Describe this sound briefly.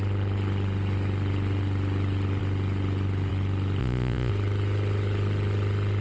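Fournier light aircraft's piston engine and propeller running steadily, heard from inside the cockpit.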